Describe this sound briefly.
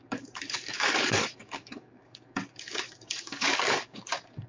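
Shiny foil wrappers of Panini Prizm basketball retail card packs being ripped open and crumpled, one pack after another.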